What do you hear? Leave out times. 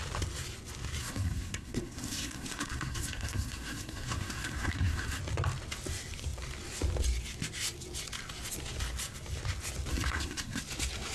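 Hands squeezing and crumbling soft blocks of pink gym chalk and reformed chalk pieces: irregular soft crunches and powdery crumbles, with dull low bumps now and then.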